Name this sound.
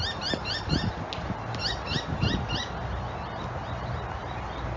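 bird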